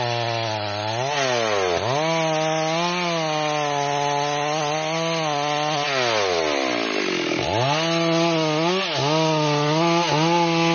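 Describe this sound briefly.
Stihl chainsaw cutting through a tree trunk, its engine revving up and down again and again as it works under load.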